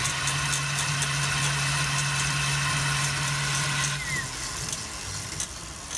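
Cyclone electric motor kit on a pedicab running, a steady whine that drives the chain to the rear axle, with scattered ticks. The whine cuts off suddenly about four seconds in.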